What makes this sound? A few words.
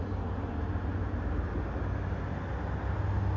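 engine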